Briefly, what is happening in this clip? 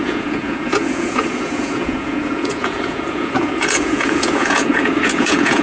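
Screwdriver tightening the clamp screws of a metal angle-iron bending jig: scattered small metallic clicks and scrapes.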